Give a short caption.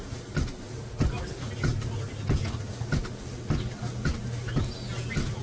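SportsRoyal twist stair stepper knocking with each step as its pedals are worked up and down.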